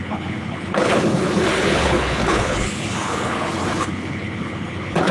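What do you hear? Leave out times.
Snowboarders landing in a water-jump pool one after another.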